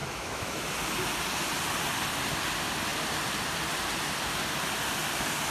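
Small waterfalls in a rocky gorge pouring into pools: a steady rushing of water that grows louder about half a second in and then holds.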